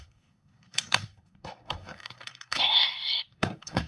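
Hard plastic toy parts clicking and clacking under handling, with a short scrape about three seconds in, as a plastic Ninja Shuriken star is worked loose and lifted off the centre of a toy shuriken weapon.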